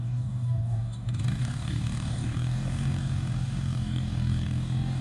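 ATV (four-wheeler) engine running at a steady low drone as the quad crawls through deep mud.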